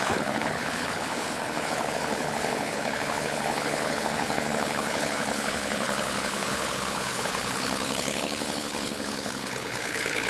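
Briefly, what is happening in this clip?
Engines of a de Havilland Dragon Rapide twin-engined biplane running as it taxis.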